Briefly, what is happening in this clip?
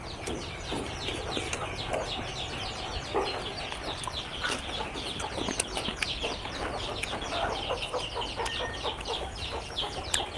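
Chickens clucking and cheeping steadily, a dense run of quick, high, falling chirps with a few faint clicks among them.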